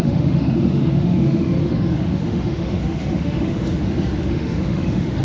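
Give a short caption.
Steady low roar inside the cabin of a Boeing 777-200 climbing out after takeoff: jet engine and airflow noise heard from a window seat.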